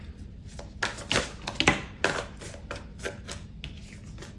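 Tarot cards being handled, giving an irregular run of quick, crisp card clicks and snaps, busiest in the first couple of seconds and sparser after.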